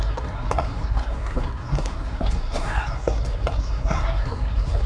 all the mornings of the ... - apr 16 2013 tue
Maribor, Slovenia